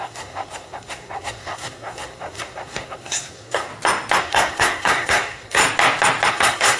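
Chef's knife chopping bok choy on a plastic cutting board: light, quick strokes at first, then from about four seconds in, loud sharp chops about four a second.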